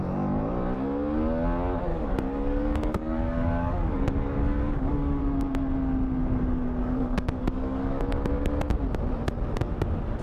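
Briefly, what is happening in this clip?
TVS Apache RR310's single-cylinder engine accelerating under way, its pitch climbing and dropping back with each upshift.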